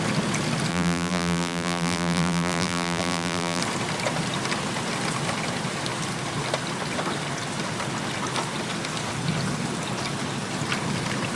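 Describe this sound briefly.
Steady rainfall during a thunderstorm, with scattered ticks of individual drops striking a surface.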